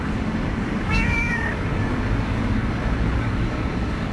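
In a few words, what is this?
cat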